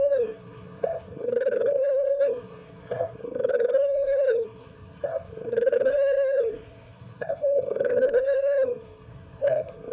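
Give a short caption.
Barbary dove (puter) cooing over and over.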